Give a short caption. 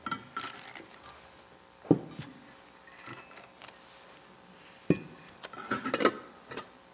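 Metal and glass altar vessels being handled and set down: chalice, ciborium and glass cruets clinking and knocking against each other and the altar.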